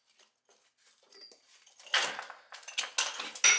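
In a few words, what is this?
hammer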